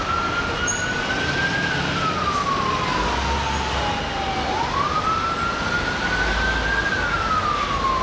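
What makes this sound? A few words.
siren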